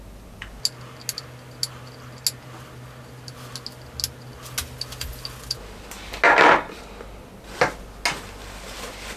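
Valve wrench working the gas valve out of a gas blowback airsoft magazine: a scatter of small metallic clicks and ticks. About six and a half seconds in there is one short, louder rush of noise, followed by a couple of light knocks.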